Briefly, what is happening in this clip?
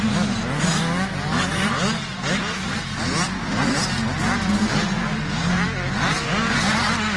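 Several motocross dirt bike engines revving on the track, overlapping, their pitch rising and falling without a break as riders throttle on and off over the jumps.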